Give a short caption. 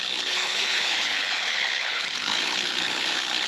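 Power drill boring holes into a large rock, running steadily.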